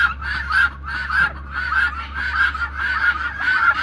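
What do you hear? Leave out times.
A flock of helmeted guineafowl calling without a break.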